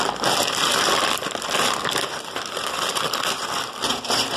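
Clear plastic packaging bag crinkling as it is handled, with a few sharp crackles.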